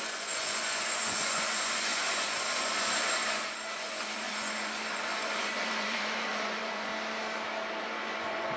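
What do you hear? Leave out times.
DB ICE high-speed electric train running past on the tracks.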